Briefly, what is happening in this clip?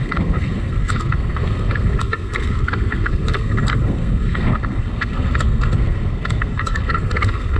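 Bicycle riding along: wind buffeting the microphone over a steady rumble of tyres on the path, with many small clicks and rattles from the bike.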